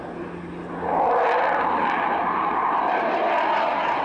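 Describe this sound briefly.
A Eurofighter Typhoon's twin jet engines and a Spitfire's piston engine passing overhead together in formation.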